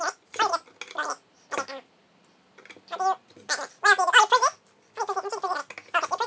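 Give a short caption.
High-pitched, voice-like sounds in quick short bursts with a gliding pitch, with no words that can be made out.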